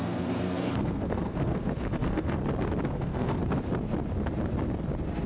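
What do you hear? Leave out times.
Strong wind buffeting the microphone over the rush of water, with a motorboat engine running underneath whose pitch shifts up and down.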